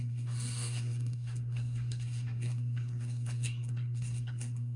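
Steady low hum, with faint rustles and light clicks of tissue-paper strips and tape being handled.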